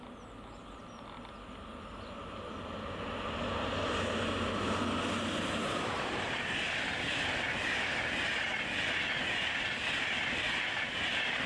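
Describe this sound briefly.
Long container freight train rolling past.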